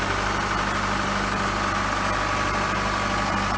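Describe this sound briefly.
Cummins diesel engine running steadily under load, driving a self-priming rotor pump, with water gushing from the pump's discharge.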